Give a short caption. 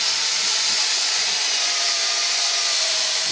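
INTERTOOL DT 2204 electric chainsaw running under load, its chain cutting through a log. The motor's pitch keeps dipping and recovering as the chain bites into the wood.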